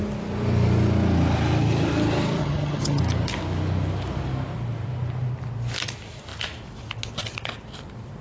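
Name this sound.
cat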